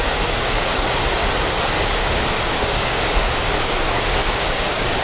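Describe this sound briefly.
Steady rush of water from a small cascading waterfall and stream over rocks.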